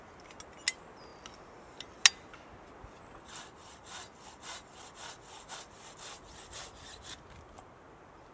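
A hand-held folding saw cutting through wood in quick, even back-and-forth strokes, starting about three seconds in and running for about four seconds. Two sharp clicks come before the sawing begins.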